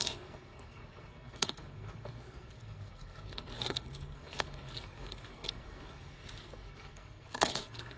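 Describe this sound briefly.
Tangled metal necklace chains clinking as they are picked apart by hand: scattered light clicks and jingles.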